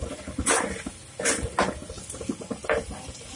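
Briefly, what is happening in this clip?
Wooden spoon scraping and stirring a dry coconut-and-squid stir-fry around a clay pot: irregular scratchy strokes.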